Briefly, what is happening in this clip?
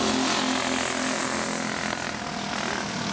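Small racing go-kart engines running together on a dirt track, a steady buzzing drone that swells and fades slightly as the karts pass.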